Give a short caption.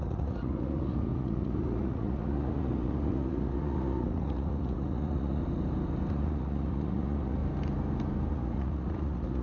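ATV engine running under way, its pitch rising and falling gently with the throttle.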